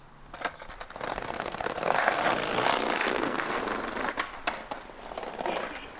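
Skateboard wheels rolling over brick paving stones: a rough, steady rattle that starts about a second in, with a few sharp clacks of the board.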